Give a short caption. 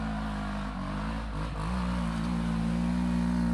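Quad (ATV) engine revving hard under load as it climbs a steep sand hill.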